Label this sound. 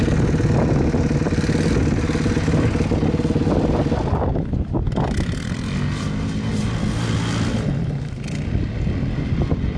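quad bike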